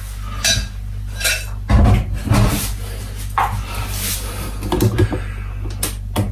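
Handling knocks and clicks as the camera is picked up and moved to a new position, with two dull thumps a little over one and a half and about two and a half seconds in as the loudest, then a few lighter taps.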